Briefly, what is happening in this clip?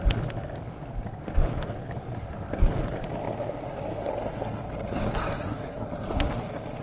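Longboard wheels rolling over a rough tarmac path.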